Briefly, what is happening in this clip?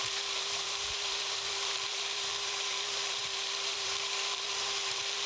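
Biax electric power scraper running steadily, its blade cutting a rough crosshatch of scrape marks into the iron dovetail way of an 1890s metal planer's cross head. It makes a continuous scratchy hiss over a constant steady hum.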